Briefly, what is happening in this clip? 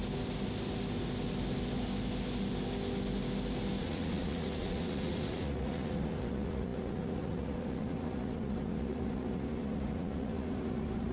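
ATC CNC wood router and its dust extraction running: a steady machine hum with several held tones under a hiss.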